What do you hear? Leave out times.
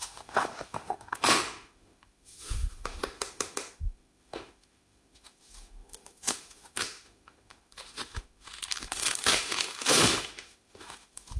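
Soft modelling clay pulled apart and torn by hand, making crinkly, crackling tearing sounds in irregular bursts with sharp clicks.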